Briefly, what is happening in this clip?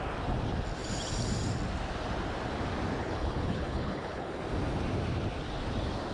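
Wind buffeting the microphone over surf washing around the wader, a loud, steady low rumble.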